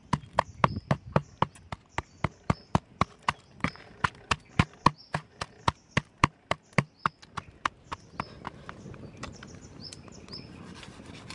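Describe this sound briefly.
Wooden pestle pounding chili peppers and garlic on a metal tray, crushing them for a spicy dipping sauce.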